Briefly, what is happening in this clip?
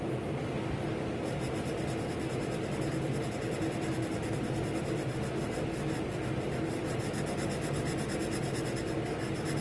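Graphite pencil shading on drawing paper: a faint, continuous scratch of back-and-forth strokes.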